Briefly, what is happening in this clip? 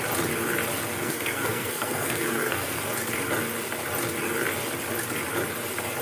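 Hand-cranked circular sock knitting machine knitting plain rows.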